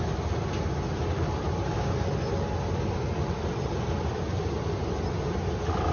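Combine harvester running steadily as it cuts paddy, its engine and machinery heard from the driver's seat.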